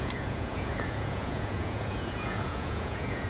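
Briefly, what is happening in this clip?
Night-time city ambience: a steady low hum of distant city noise.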